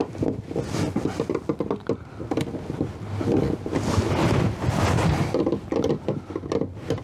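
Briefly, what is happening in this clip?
Screwdriver working the terminal screws on an RV breaker panel's neutral and ground bus bars: an irregular run of short clicks and scrapes. The screws are being checked and snugged for loose wire connections.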